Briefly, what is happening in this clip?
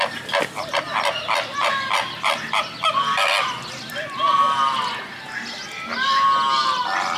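Flock of flamingos honking.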